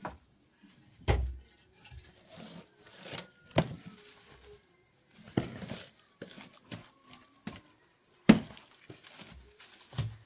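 Dry brushwood rustling and crackling as it is handled and cut up with a sickle, with a few sharp snaps; the loudest comes a little past halfway.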